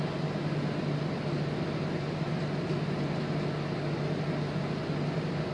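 Steady low machine hum under an even hiss.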